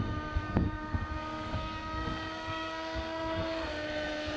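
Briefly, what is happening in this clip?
Electric RC model jet in flight, its 2212 brushless motor and pusher propeller giving a steady multi-toned whine.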